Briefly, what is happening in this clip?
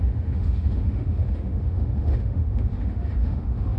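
Passenger train carriage rolling along the track, heard from on board: a steady low rumble with a few scattered clicks and knocks.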